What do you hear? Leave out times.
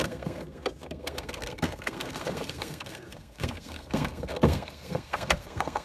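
Hands working on the mirror wiring and trim inside a pickup's door: irregular clicks, knocks and rustling of plastic and wire being handled.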